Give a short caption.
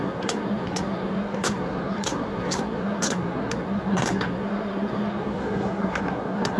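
Stick-welding arc from a faulty inverter welding machine.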